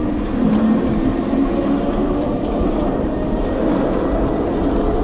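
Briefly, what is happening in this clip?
Sondors MadMods electric bike's hub motor whining while riding.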